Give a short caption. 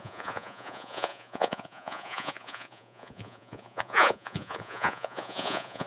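Foil-wrapped trading card packs crinkling and cardboard mini-boxes being torn open and handled as the packs are pulled out, in irregular bursts of rustling with a few quieter stretches.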